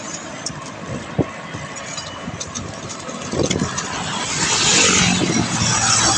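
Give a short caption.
Wind buffeting the microphone of a camera on a moving bicycle, with uneven thumps and rumble and scattered clicks.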